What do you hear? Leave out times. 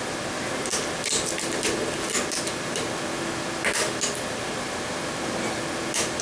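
Lock pick and tension tool working inside a Bricard Supersureté disc-slider (paillettes) lock cylinder: irregular sharp metallic clicks and ticks from the pick on the sliders, over a faint steady hum.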